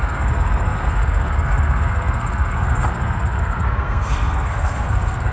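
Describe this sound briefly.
Steady low rumble with a hiss, the background noise of an outdoor open space.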